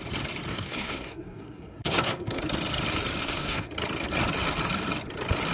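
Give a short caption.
Turning chisel cutting a spinning wood blank on a lathe: a continuous rasping, shearing hiss of wood being peeled away, broken by many brief drops where the cut pauses.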